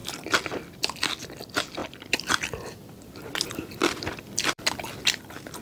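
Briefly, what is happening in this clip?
Close-miked eating of black bean instant noodles (jjapaghetti) off a spoon.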